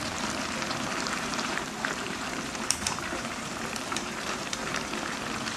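Braised beef short ribs simmering in a cast-iron pot, a steady bubbling sizzle with many small pops, as the sauce boils down and reduces.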